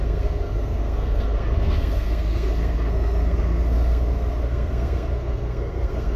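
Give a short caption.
Inside a moving Volvo B9TL Wright Gemini double-decker bus: the steady low rumble of its six-cylinder diesel engine and running gear, mixed with road noise.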